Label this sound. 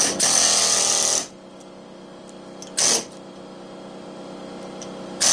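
air chisel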